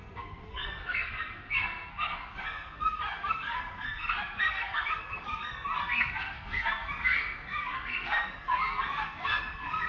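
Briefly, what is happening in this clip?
A pack of hunting hounds baying on a fox's trail.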